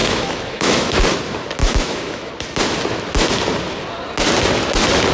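Aerial firework shells bursting in a display: about nine sharp bangs at uneven intervals, some in quick pairs, each trailing off.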